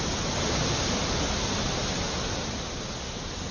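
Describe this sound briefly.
Rushing floodwater: a steady, heavy rush of fast-flowing river water.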